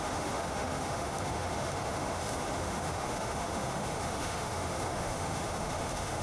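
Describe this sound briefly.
Single-burner canister gas stove running with a steady hiss under a frying pan of sausages and fries sizzling.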